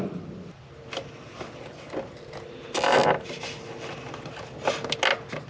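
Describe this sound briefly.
Handling noise from work on a grain-bin fan control box: a long run of scattered clicks, taps and rubbing as wires are fitted.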